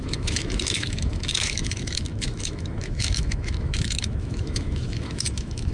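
Metal sailing blocks and shackles of a mainsheet tackle clinking and rattling together as they are handled, in irregular light clicks, over a steady low rumble.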